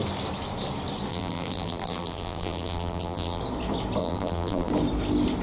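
A brood of grey partridge chicks feeding: scattered short, high cheeps and pecks over a steady hiss.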